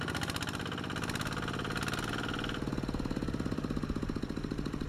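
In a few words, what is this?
tractor engine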